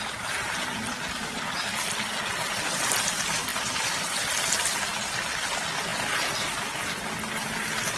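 Coconut milk boiling hard in a pan, being cooked down into coconut oil: a steady bubbling hiss with many small pops, stirred now and then with a spatula.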